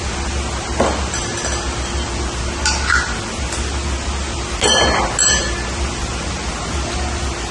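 About five light clinks of glass sauce bottles and a ceramic ramekin handled while sauce is poured, some ringing briefly, over a low steady hum.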